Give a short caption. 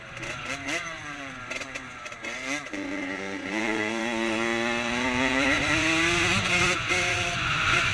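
Dirt bike engine ridden on a motocross track.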